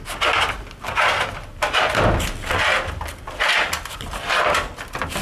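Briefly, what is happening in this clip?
Sheet metal being folded along a Hilmor pocket brake bar to form a half-inch hem.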